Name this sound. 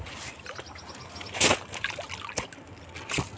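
water splashing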